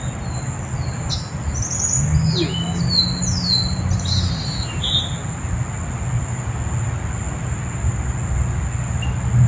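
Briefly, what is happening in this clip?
A steady high insect drone, like crickets, with birds calling over it.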